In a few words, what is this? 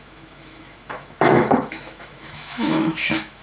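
mixing bowl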